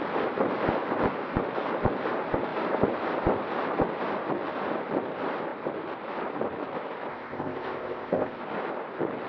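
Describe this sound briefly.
Wind rushing and buffeting over the onboard camera microphone of a Durafly Tundra RC plane in flight.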